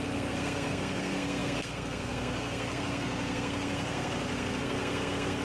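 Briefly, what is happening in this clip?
A diesel fuel injection pump test bench driving a KamAZ high-pressure fuel injection pump, with a steady mechanical hum and whine.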